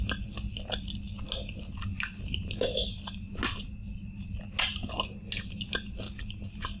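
Close-miked chewing of crunchy dahi puri: wet, irregular crunching and mouth sounds over a steady low hum. A spoon taps the plate about three and a half seconds in.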